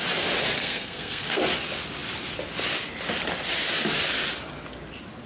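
Rustling and handling noise, with one sharper knock about a second in; the rustling stops about three quarters of the way through.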